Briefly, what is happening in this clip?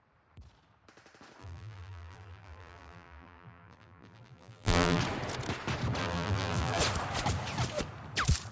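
Rifle gunfire.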